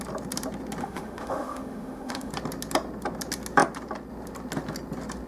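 Irregular small plastic clicks and ticks from a Transformers Long Haul action figure being handled as its dump bed is moved and the piston parts underneath it shift.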